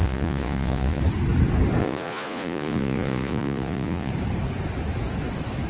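Small waves washing up onto a sandy beach, with wind buffeting the microphone in a heavy low rumble that eases briefly about two seconds in.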